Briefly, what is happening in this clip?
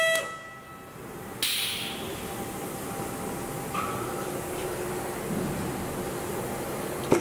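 Motorized ram adjustment of a 110-ton Niagara OBI press running in two runs.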